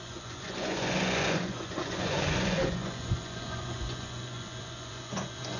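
Industrial single-needle sewing machine stitching in two short runs about a second apart, edge-stitching a welt pocket, with its motor humming steadily between runs. A few light clicks come near the end as scissors are picked up.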